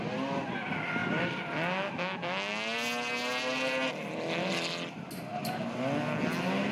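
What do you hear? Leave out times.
Two drift cars' engines revving hard in tandem, pitch rising and falling again and again.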